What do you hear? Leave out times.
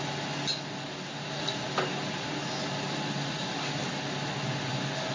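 Knife cutting raw chicken on a stone counter.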